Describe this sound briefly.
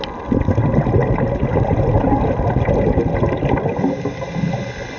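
Scuba diver breathing through a regulator, heard underwater.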